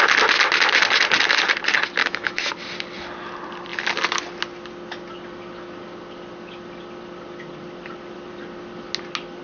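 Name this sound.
snack bag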